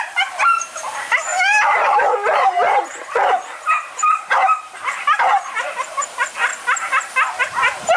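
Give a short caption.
Several hunting dogs yelping and baying in rapid, overlapping cries.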